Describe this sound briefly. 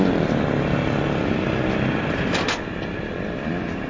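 Small model-airplane engine on a Lazy Ace RC biplane, idling with short throttle blips while taxiing.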